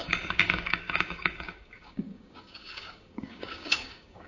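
Close-miked chewing of crisp salad vegetables: a quick run of small crunches, then scattered ones. Near the end a metal fork clinks against the glass plate.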